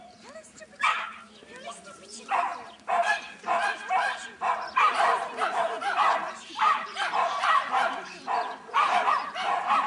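Dog barking and yelping excitedly in quick, repeated bursts, starting about half a second in and keeping up almost without a break.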